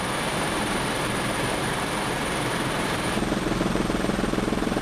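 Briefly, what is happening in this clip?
Helicopter in flight heard from inside the cockpit.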